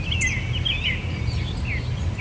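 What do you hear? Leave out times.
Outdoor bird chorus: many small birds chirping in short, quick calls over a low steady rumble.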